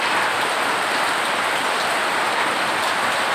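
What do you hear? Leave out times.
Steady rain falling, an even hiss with scattered single drops ticking out above it.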